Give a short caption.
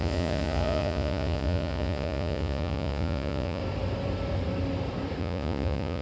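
Hankyu Takarazuka Line electric train running, heard from inside the carriage: a steady rumble of wheels on track.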